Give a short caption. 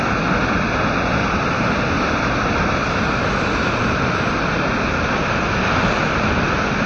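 Muddy floodwater rushing steadily over a washed-out road, spilling over the broken asphalt edge like a small waterfall.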